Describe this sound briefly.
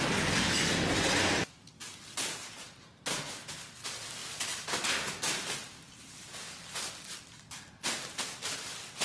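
Packages being handled and tossed into a bin.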